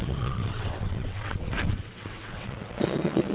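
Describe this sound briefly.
Wind rushing over a skier's camera microphone mixed with skis swishing through fresh powder snow, uneven.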